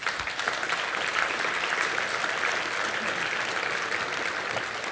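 Audience applauding, many hands clapping; it starts suddenly and tapers off near the end.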